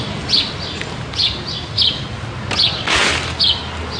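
Small birds chirping, short high calls every second or so, with one loud brief burst of noise about three seconds in.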